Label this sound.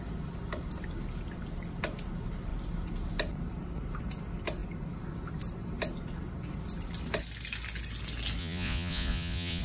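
water drip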